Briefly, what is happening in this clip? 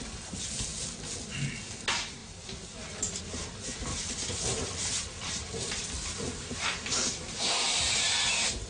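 A card scraping and tapping white powder on foil.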